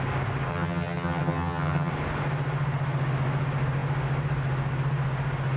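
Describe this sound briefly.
The twin Napier Deltic two-stroke diesel engines of a British Rail Class 55 Deltic locomotive, heard from inside the cab, running steadily.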